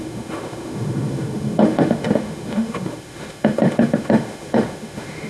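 Twist-on wire connectors being screwed onto solid copper house wires and the wires handled at a plastic switch box: faint rustling with a handful of sharp little clicks and knocks, one about two seconds in and a quick run of them around four seconds.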